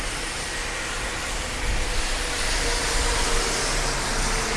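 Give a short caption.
City road traffic.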